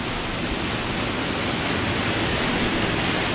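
Rushing water of an underground cave stream, a steady hiss, with two low thumps in the first half-second.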